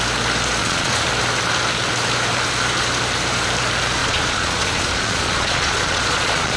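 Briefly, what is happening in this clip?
Steady rain falling, with the odd nearby drop ticking, over a low steady hum.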